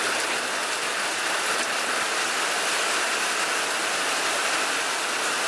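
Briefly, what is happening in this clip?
Heavy rain falling steadily onto open pond water.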